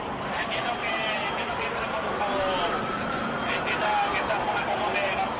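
A crowd of people talking and calling out over one another, over a steady background of street and traffic noise.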